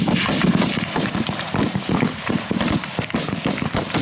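Rifle fire from many shooters along a firing line: a dense, irregular crackle of shots.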